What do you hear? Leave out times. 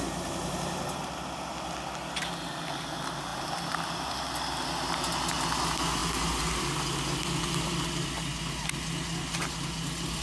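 1999 GMC Sierra's 5.3-liter V8 idling through long-tube headers, a Y-pipe and a Flowmaster Super 44 muffler with the catalytic converters removed: a steady, low exhaust note.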